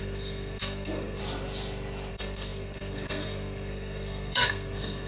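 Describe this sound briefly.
Metal spoon clinking and scraping against the dishes while stirring and scooping cracked-wheat salad.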